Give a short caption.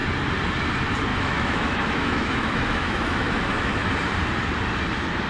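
Container freight train hauled by a PKP EU07 electric locomotive rolling past close by.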